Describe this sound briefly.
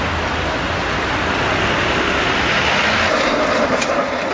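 Electric trams and road traffic on a city street.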